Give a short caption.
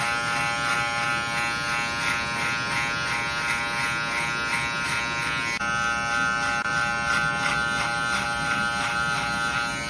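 Electric hair clipper fitted with a plastic guide comb, running with a steady buzz as it cuts short hair on the back and side of a man's head.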